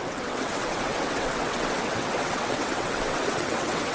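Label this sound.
creek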